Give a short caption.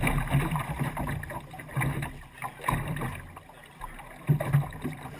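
Lake water lapping and slapping against a wooden race boat's hull, in irregular uneven surges.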